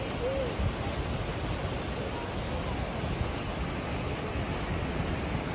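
Steady rush of white water from McCloud River's Upper Falls and the rapids below, an even continuous roar with a deep rumble underneath.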